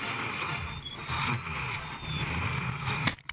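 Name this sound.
drone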